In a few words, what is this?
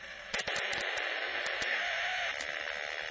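RF detector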